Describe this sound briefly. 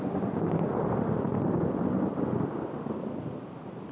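Thunder.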